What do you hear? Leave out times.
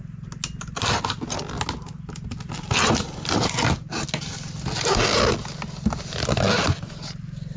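Metal clinks, scrapes and knocks at uneven intervals as tools and parts are handled while working on an air conditioner condenser's fan motor mounting, over a steady low hum.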